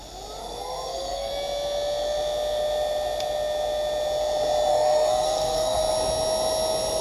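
Heat gun switched on with a click, its fan motor spinning up in a rising whine over about a second and a half, then running steadily with a hum and a rush of air.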